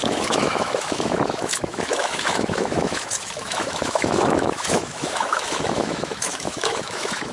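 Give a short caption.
Choppy lake water splashing and lapping against the hull of an inflatable packraft as it is paddled, with wind buffeting the microphone.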